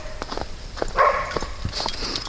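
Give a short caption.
A dog barking a few short barks, over the steady crunch of footsteps in snow.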